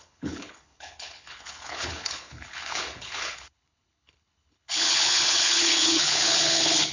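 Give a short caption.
A wooden bench frame is shifted and set down.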